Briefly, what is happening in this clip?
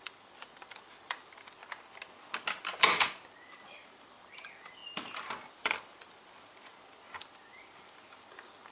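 Small plastic clicks, taps and creaks from a Kato HO-scale SD70MAC model locomotive's plastic body shell being pressed onto its chassis and clipped into place. There are scattered irregular clicks.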